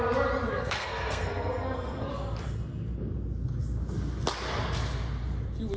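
Baseball bat striking a ball in a batting cage: two sharp cracks, the first about half a second in and the second about three and a half seconds later.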